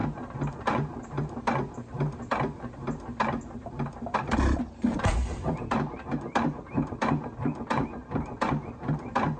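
6 hp headless Witte hit-and-miss engine running, its valve gear clicking steadily about two to three times a second as the flywheels turn. One louder firing stroke comes about four and a half seconds in.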